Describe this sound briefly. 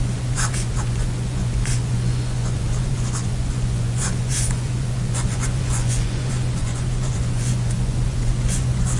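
Pencil writing on paper: faint, intermittent scratching strokes and small taps as equations are written out, over a steady low electrical hum.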